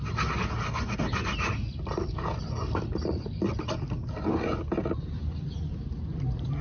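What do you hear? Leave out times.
A metal pick and screwdriver scrape and tap on a dirt-caked plastic radio case.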